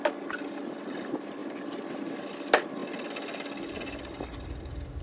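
Abrasive scuff pad scrubbing back and forth over the painted steel skin of a VW Bus door, rubbing off black paint softened with paint remover. A few sharp clicks come through, the loudest about two seconds in, and a low rumble comes in for the last two seconds.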